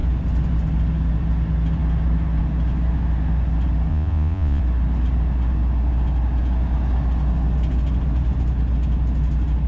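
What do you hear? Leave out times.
Inside the cab of a semi truck at highway speed, loaded to about 80,000 pounds: steady diesel engine and road drone with a heavy low rumble. The engine's hum shifts in pitch a few times.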